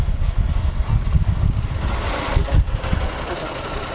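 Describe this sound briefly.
Motorcycle riding slowly through town streets: the engine runs under steady road noise.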